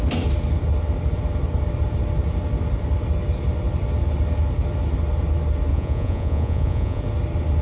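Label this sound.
boat engine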